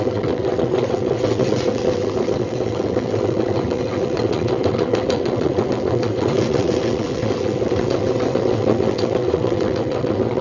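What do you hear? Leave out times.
A few knocks.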